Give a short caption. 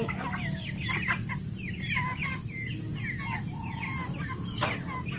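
Broiler chickens peeping and clucking, with many short, falling peeps overlapping one another.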